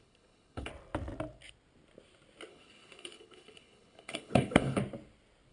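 Close handling noise: a cluster of knocks and rattles about half a second in as the camera is moved and set down, then a louder cluster of knocks near the end. No rotor or motor sound is heard.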